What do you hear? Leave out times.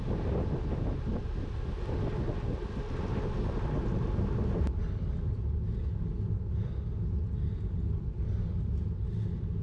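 Wind noise on a bike-mounted GoPro Hero 9 Black's microphone, with tyre hiss on a wet road.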